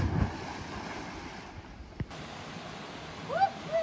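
A loud splash as a person plunges into the water, followed by steady rushing water noise.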